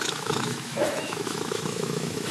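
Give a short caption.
Domestic cat purring softly and continuously.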